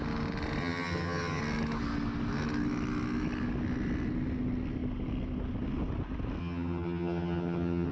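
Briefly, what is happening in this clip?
Small street motorcycle engines revving up and down again and again.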